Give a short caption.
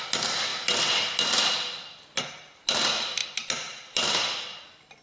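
Hammer blows on a chisel held against the drilled bearing retaining collar of a Ferguson TE20 rear axle half shaft, cracking the collar loose.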